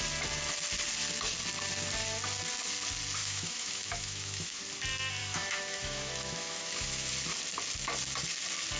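Chopped shallot and garlic sizzling in oil in a small ceramic nonstick frying pan, stirred with a wooden spatula that scrapes and taps across the pan. A steady low tone shifts in pitch every half second or so underneath.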